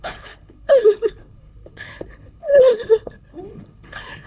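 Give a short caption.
A girl sobbing.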